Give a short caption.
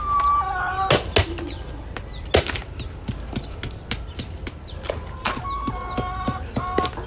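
Sharp chops of a blade striking pork and bone on a wooden block. There are about six loud strokes at irregular intervals, with lighter knocks in between.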